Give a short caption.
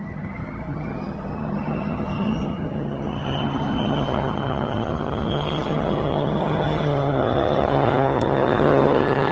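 Twin turbofan engines of a Dassault Falcon 2000EX business jet spooling up to takeoff power.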